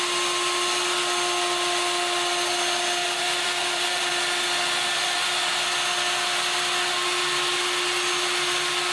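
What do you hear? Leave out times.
The router spindle of a DIY CNC router running at high speed with a steady whine.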